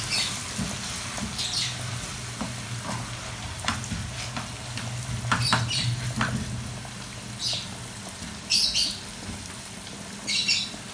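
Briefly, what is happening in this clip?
Chopped carrots and green capsicum sautéing in oil in a steel pan: a steady sizzle with scattered sharp crackles.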